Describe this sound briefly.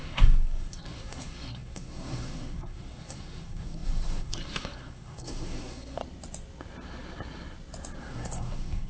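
A few sharp clicks.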